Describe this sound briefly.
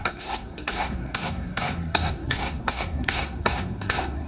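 Kitchen knife being honed on a honing rod.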